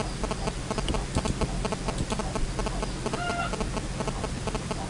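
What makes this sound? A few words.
background noise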